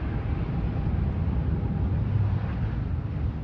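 Boeing 787 Dreamliner's jet engines running as it lands in a gusty crosswind: a steady, deep rumble.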